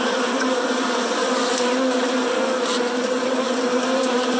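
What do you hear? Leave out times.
A package of Saskatraz honeybees buzzing: a steady, even hum with a low drone and a higher overtone above it. A few faint clicks stand out here and there.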